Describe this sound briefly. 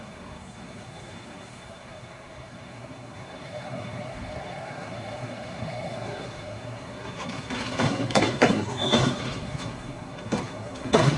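Garbage truck diesel engine running as the truck pulls up, with a wavering whine.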